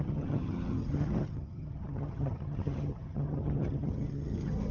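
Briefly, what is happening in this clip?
BMW F800GS parallel-twin motorcycle engine, ridden hard off-road, revving up and dropping back over and over as the throttle is opened and closed, over a constant rushing noise.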